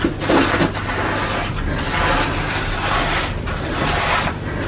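Rubber-gloved finger rubbing along freshly pointed mortar joints between brick slips, a rough scraping repeated stroke after stroke as the half-set mortar is pressed in and smoothed.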